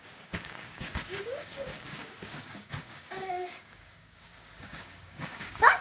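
Light knocks and rustling of a small child rolling on a mattress, with a young child's faint short vocal sounds twice, and a louder child's voice near the end.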